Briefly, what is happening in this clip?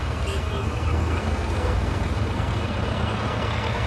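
Road traffic in a jam.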